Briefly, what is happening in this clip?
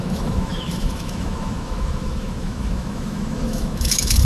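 Water splashing and sloshing around a small boat, coming in several louder spells, with scattered sharp knocks and clicks.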